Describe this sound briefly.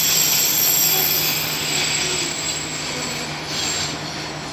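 Noto Railway NT800 panorama diesel railcar's engine running at the station, a steady low drone.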